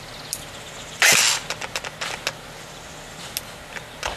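Tokyo Marui MP5 airsoft electric gun firing one short burst about a second in, followed by a few faint clicks. The gearbox is failing here, which the owner takes for a shredded piston or something else locked up inside the gearbox.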